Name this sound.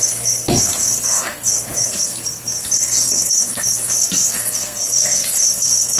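insects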